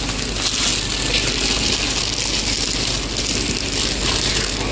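Plastic bag crinkling as flour is shaken out of it into a steel mixing bowl, over a steady background hiss.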